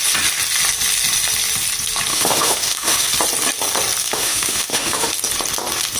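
Hot oil sizzling in a metal kadai as dried red chillies, coriander seeds, cumin and fresh garlic cloves fry, with a steady hiss and many small crackles. Partway through, a metal spoon stirs the spices around the pan.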